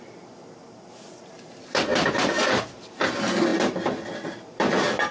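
Briggs & Stratton engine block being handled and set down on a metal workbench: quiet at first, then from about two seconds in three bursts of metal clunks, knocks and scraping.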